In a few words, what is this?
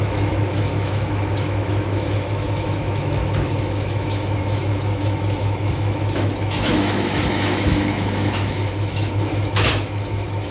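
dough sheeter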